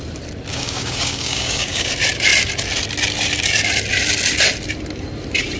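Rustling and crinkling handling noise with a few sharp clicks, the loudest about four and a half seconds in, over a low steady rumble.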